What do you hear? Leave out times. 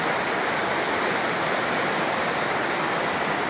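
Fast mountain river rushing through rapids, white water pouring over rocks in a loud, steady rush.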